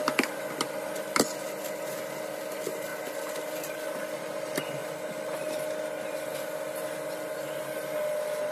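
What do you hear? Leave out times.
Aluminium foil crinkling and rustling as a meat roll is wrapped in it by gloved hands.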